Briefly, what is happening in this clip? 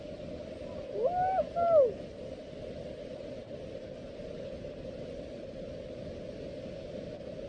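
Steady rush of the river Möll's water through its gorge.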